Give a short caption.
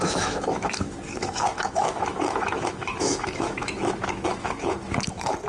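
Close-up eating sounds: slurping and chewing spicy Buldak stew noodles with cheese, with wooden chopsticks clicking against the bowl.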